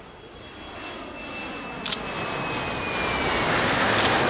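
Jet aircraft flying past: the engine noise grows steadily to its loudest about four seconds in, then begins to fade, with a thin whine falling in pitch as it goes by.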